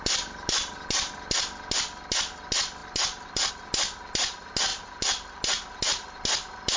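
Small single-cylinder model hit-and-miss engine running on compressed air: an even beat of about two and a half sharp clicks a second, each followed by a puff of exhausting air, over a steady faint whistling hiss of air leaking past its cast iron piston rings.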